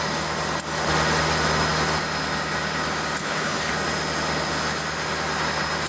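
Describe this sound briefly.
Standing steam locomotive hissing steam steadily.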